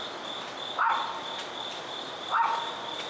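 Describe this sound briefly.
Crickets trilling steadily at a high pitch, with a dog barking over it.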